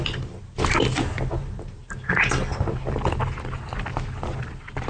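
Soft jelly being slurped out of a plastic stick tube and chewed, close to the mouth. Two loud wet slurps come about one and two and a half seconds in, then soft, squishy chewing.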